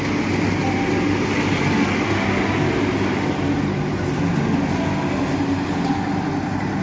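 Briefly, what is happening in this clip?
Rice combine harvester working a paddy.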